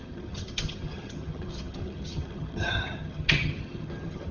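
Eggshells being pushed off a metal baking sheet into a pot of boiling water: scattered light clicks and taps, the sharpest about three seconds in.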